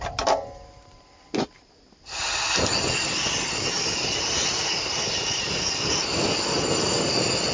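Portable gas camp stove burner running at full flame with a steady roar under a saucepan, starting suddenly about two seconds in. Before it, a few light clinks of the pot and its lid, one with a short metallic ring.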